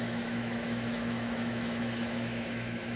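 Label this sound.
machine hum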